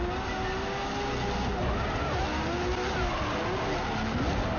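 Nissan Skyline R32 drift car with an RB25 turbo engine sliding through a drift: the engine revs up and down over the screech of its rear tyres as they spin and smoke.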